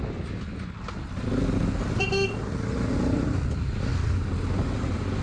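Bajaj Pulsar NS 200 single-cylinder engine running under way, with steady road and wind noise. A short horn toot comes about two and a half seconds in.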